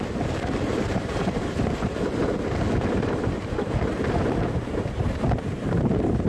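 Strong wind gusting over the microphone as a dense, continuous low rumble, near a tornado.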